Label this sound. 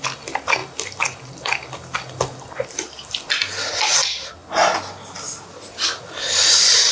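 chewing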